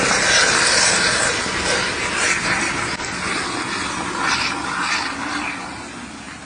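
Molten steel pouring from a tilted furnace into a ladle: a steady rushing noise with brief surges, fading near the end.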